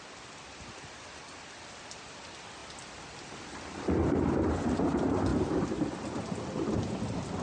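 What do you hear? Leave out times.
Heavy rain falling steadily.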